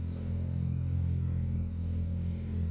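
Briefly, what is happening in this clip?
Ford Fiesta ST engine cold-started.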